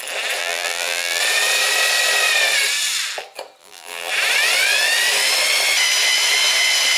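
Cordless drill spinning a hole-saw bit into a ceramic pot kept wet with a sponge: the motor's whine rises as it spins up, then holds steady over a gritty grinding hiss. It runs twice, stopping briefly about three seconds in.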